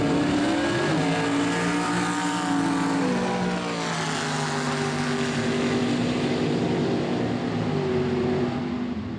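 Two drag-racing cars running a quarter-mile pass at full throttle. The engine pitch climbs and drops sharply about one second and three seconds in at the gear changes, then holds steadier and fades near the end as the cars reach the far end of the track.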